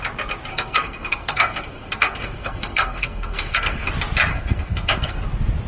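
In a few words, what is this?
hand tool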